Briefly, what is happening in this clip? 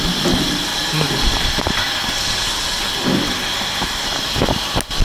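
Handling noise of a microphone being adjusted on a metal gooseneck stand: irregular bumps, rubbing and a few sharp clicks.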